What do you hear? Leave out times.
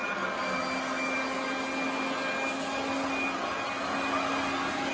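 Royal commercial upright vacuum running steadily on carpet, a constant motor whine whose pitch wavers slightly as the head is worked back and forth. A few louder swishes come with the strokes.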